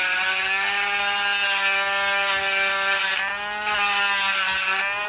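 Small cordless rotary tool running with a steady high whine as its bit grinds a metal washer, roughing up the surface so epoxy will grip. The whine breaks briefly about three seconds in, then the motor is switched off and winds down with falling pitch near the end.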